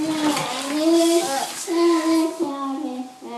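A young child singing a wordless tune in a string of held notes that step up and down in pitch.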